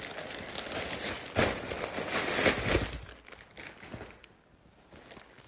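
Plastic delivery packet crinkling and rustling as it is opened. The rustling is loudest in the first three seconds and dies down after.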